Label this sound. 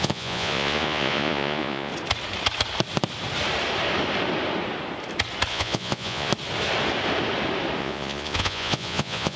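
fireworks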